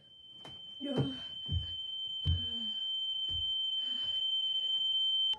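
A steady high-pitched ringing tone that grows steadily louder and cuts off suddenly near the end. Underneath it are a few soft thumps and faint vocal sounds.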